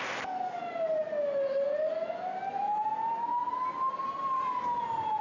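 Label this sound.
applause, siren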